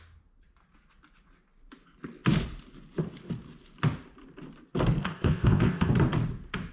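The plastic dirt cup of a Hoover upright vacuum is knocked against the inside of a plastic trash can to shake out packed cat hair and dust. A few separate thunks come first, then a rapid run of knocks starts about five seconds in.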